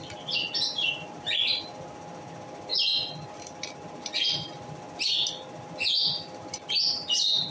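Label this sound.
lovebird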